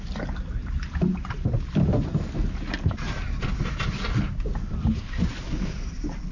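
Wind buffeting the microphone aboard a small fishing boat, a steady low rumble, with a few knocks of gear on the boat, the loudest about two seconds in.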